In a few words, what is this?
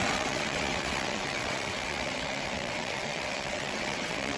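train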